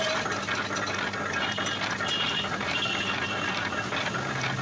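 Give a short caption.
Metal lathe running while a boring bar cuts inside the bore of a cast-iron rotavator housing held in a four-jaw chuck: a steady machine hum with a fast rattle, and a high ringing whine from the cut that comes and goes several times.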